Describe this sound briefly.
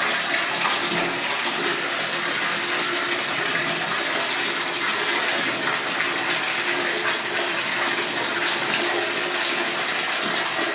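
Tap water running steadily into a container as it fills. It starts suddenly and runs on at an even level.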